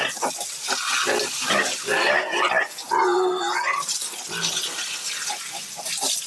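Piglets squealing over the steady hiss of a hose spraying water onto a concrete pen floor, the loudest calls coming about one and a half to three and a half seconds in.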